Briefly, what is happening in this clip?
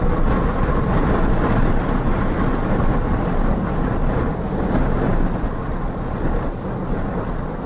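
Twin-jet airliner's engines at takeoff power during the takeoff roll and climb-out: a loud, rumbling, rushing noise that swells and eases. Heavy wind gusting over the microphone mixes with it.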